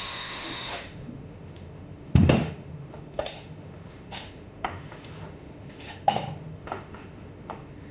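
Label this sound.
cordless drill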